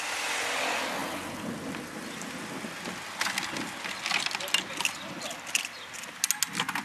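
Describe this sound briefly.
Noise of riding a bicycle: wind on the microphone over a steady road rumble.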